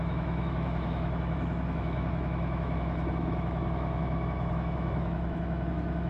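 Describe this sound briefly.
Engine of farm machinery running steadily.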